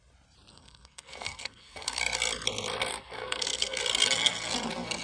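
A hand tool scraping old screen adhesive off a phone's frame during frame cleaning before a new screen goes on. The uneven scratchy scraping builds about half a second in and stops just before the end.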